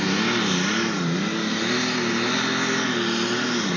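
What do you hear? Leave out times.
Turbocharged diesel super stock pulling tractor at full throttle, dragging the weight-transfer sled.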